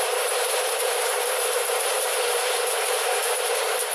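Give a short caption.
Stick (SMAW) welding arc on a steel pipe flange joint, crackling and sizzling steadily as the electrode burns.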